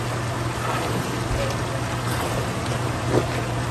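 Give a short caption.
Okra frying in palm oil in a large metal pot, stirred with a wooden spoon: a steady sizzling hiss with occasional soft scrapes and splats, over a constant low hum.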